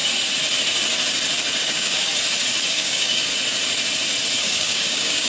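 Eurocopter EC120 light helicopter's turbine engine running steadily on the ground: a constant high whine over an even rushing noise.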